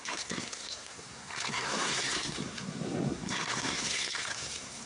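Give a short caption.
Shallow river water splashing and sloshing in uneven bursts as a person wades, stands up and scoops water over his head and body.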